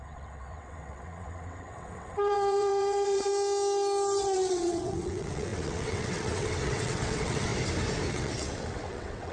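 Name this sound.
train horn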